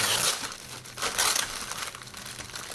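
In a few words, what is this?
plastic bag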